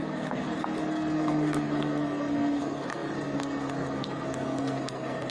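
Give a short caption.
Light clicks and taps of a bent steel-rod hook frame being handled against a riveted leather apron on a workbench, over a steady background with sustained tones that change pitch a few times.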